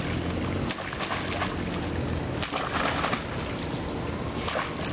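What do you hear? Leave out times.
Doves cooing over a steady rushing noise with frequent short crackles.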